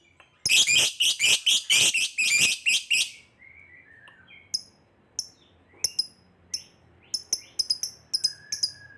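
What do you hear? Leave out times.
Lovebird giving its 'ngekek panjang', the long chattering trill prized in fighter lovebirds.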